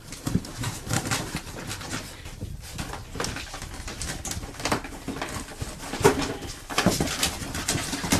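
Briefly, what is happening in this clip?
Miniature pinschers rooting around in a cardboard box.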